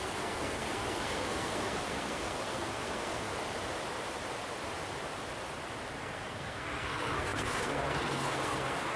齒草橋休憩區, Taitung County - the waves and Traffic Sound
Sound of the waves, Traffic Sound
Zoom H2n MS+XY